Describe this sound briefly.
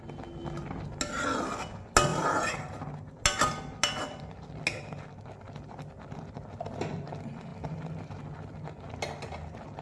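A steel spoon stirs and scrapes a frying paste in a metal kadai, with sharp clinks against the pan.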